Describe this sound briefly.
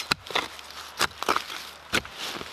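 Hand digger chopping into dry leaf litter and forest soil, with crunching leaves and scraping dirt.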